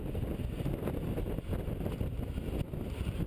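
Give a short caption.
Yamaha XT1200Z Super Ténéré's parallel-twin engine running as the motorcycle rides along city streets, heard through steady wind rumble on an action camera in an open-backed housing.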